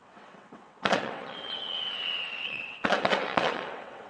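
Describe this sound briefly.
Distant aerial fireworks going off.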